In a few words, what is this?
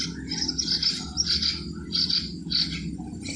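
bulbul nestling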